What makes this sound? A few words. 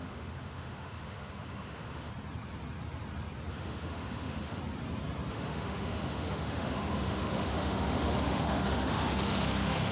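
road traffic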